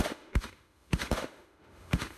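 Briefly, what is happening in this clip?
A 500-gram consumer firework cake shooting off shot after shot.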